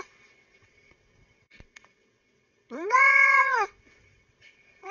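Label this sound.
cat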